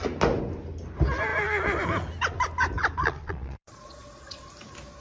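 A horse whinnies about a second in: a wavering call that breaks into a quick run of shorter calls, after a couple of knocks. Near the end it cuts to the quieter, steady hiss of water running from a kitchen tap.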